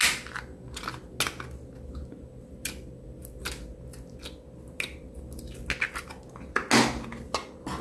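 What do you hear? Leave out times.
Hands handling a small plastic slime container, its snap lids clicking and knocking in an irregular string of sharp clicks.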